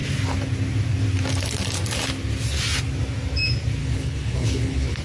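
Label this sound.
store ambience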